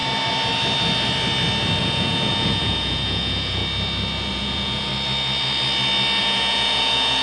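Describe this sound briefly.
Milwaukee cordless random-orbital polisher running at high speed with a steady whine. Its foam pad is working polishing cream into a painted panel, and the pitch and loudness shift a little as the pad is pressed and moved.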